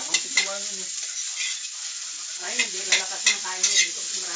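Metal spatula scraping and tapping against a wok as rice is stir-fried, in sharp irregular strokes over a steady sizzle from the hot pan.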